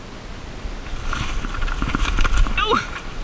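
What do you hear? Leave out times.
Goat kids bleating in several short calls.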